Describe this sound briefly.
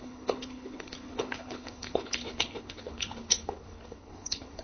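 Close-miked eating: a person slurping rice noodles and chewing braised pork, a steady run of short wet clicks and smacks.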